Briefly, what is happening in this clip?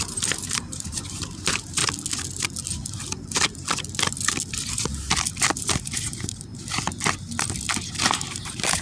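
A deck of tarot cards being shuffled and handled.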